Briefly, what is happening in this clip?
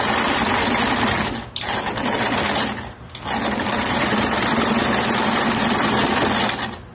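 Electric domestic sewing machine stitching lace in three runs.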